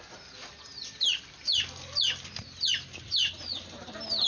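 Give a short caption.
Chickens peeping.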